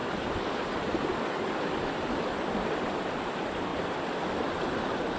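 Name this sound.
stream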